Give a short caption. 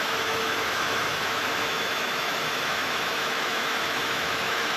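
CNC router spindle running steadily as its bit carves lettering into a white-faced MDF board: a constant rushing hiss with a steady whine.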